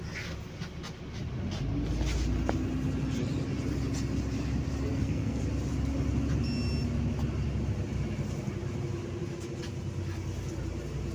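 Cabin sound of a city bus under way: a steady low engine and road rumble with a droning tone, growing louder about one and a half seconds in. A single short beep sounds about halfway through.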